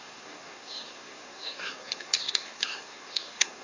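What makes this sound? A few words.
bird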